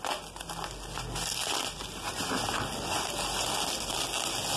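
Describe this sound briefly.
Plastic bubble wrap crinkling and rustling as it is unwrapped by hand.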